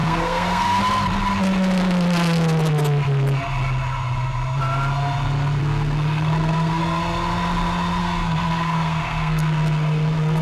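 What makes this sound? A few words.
motorcycle engine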